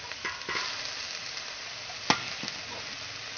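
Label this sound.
wok sizzling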